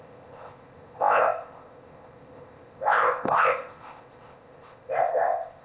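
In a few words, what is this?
dog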